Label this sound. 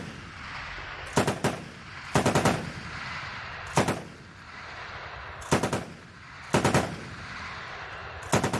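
gunfire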